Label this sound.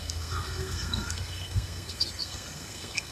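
bird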